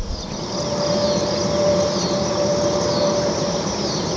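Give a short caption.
Wetland ambience: a high, regularly pulsing insect chorus over steady background noise, with a faint steady low tone.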